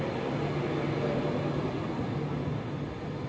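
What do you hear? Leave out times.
PKP Intercity ED250 Pendolino electric multiple unit moving through the station.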